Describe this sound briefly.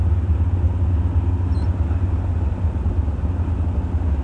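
Steady low engine rumble of a large car-carrier ship and its escort tug passing close.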